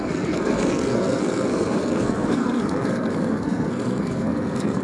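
Steady jet-like drone of a distant industrial plant, an even rushing noise.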